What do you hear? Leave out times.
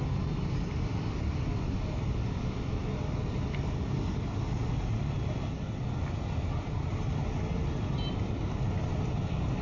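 Boat engine running steadily with a low rumble that holds the same level throughout.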